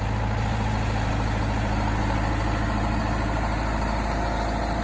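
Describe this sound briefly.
Fortschritt ZT 323 tractor's four-cylinder diesel engine running steadily under load while ploughing.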